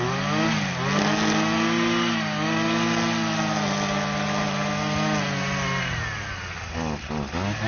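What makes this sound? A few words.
string trimmer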